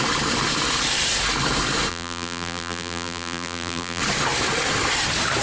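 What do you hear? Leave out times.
Tap water running into a stainless steel sink while hands wash and rub raw chicken feet in a bowl and strainer of water.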